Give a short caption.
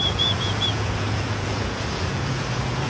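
Steady rain hissing, with a low hum underneath.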